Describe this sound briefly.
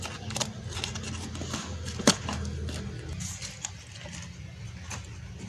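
Kittens play-fighting: scuffling and rustling, with a few sharp knocks.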